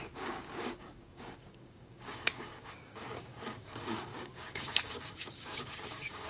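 Hands rubbing together, working in hand sanitizer gel, with a few light clicks along the way.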